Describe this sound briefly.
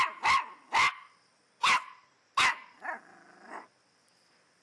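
A puppy barking in short, sharp, high yaps.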